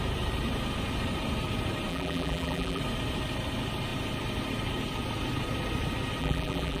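Engine of a large marina boat forklift running steadily while it carries a boat on its forks, with a faint thin steady whine over the engine noise.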